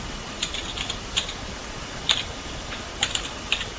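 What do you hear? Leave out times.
Computer keyboard keystrokes as a user ID is typed: a dozen or so short clicks at an irregular pace, some in quick pairs.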